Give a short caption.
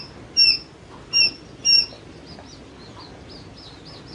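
Tiny yellow hatchlings peeping.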